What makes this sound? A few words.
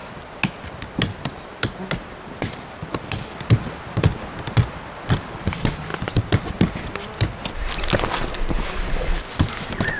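tent poles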